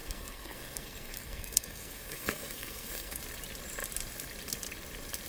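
Two T-bone steaks searing on a gas grill's hot grate with both burners at full heat: steady sizzling with scattered crackles and one sharper pop about one and a half seconds in.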